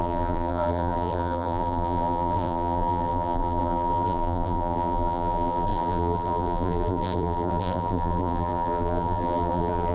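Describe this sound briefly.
CSR electric multiple unit running, heard from inside the passenger car: a steady rumble of wheels and running gear under the whine of the electric traction drive.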